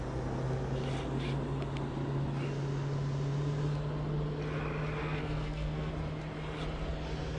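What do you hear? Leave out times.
A boat motor running with a steady low hum.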